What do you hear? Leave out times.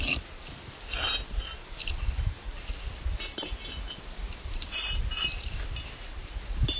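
Fireclay refractory bricks clinking and scraping against one another as they are set dry, without mortar, onto a brick rocket stove.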